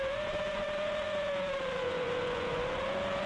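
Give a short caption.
A 5-inch FPV freestyle quadcopter's brushless motors and propellers whine loudly.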